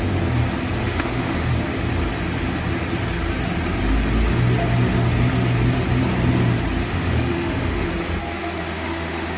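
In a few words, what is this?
switch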